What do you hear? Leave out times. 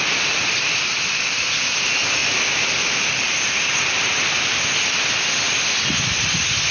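A huge flock of starlings chattering together as one dense, steady din.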